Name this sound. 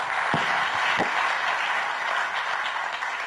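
applause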